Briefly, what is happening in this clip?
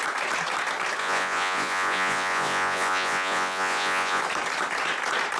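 A small audience applauding steadily, many hands clapping together.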